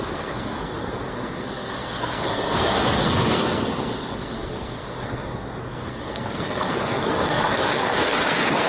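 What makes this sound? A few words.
ocean waves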